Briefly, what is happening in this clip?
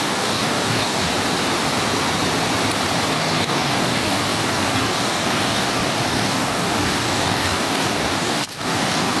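Small travertine cascades of Havasu Creek rushing steadily over a series of low drops into a pool.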